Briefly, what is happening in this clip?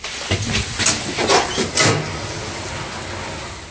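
A 1975 KONE elevator (modernized) arriving at the landing with a low hum from the shaft.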